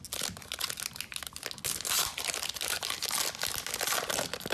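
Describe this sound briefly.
Shiny foil wrapper of a trading-card pack being torn open and crinkled by hand.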